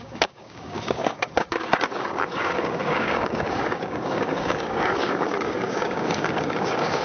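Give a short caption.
Skateboard wheels rolling on rough asphalt, a loud, steady rolling noise.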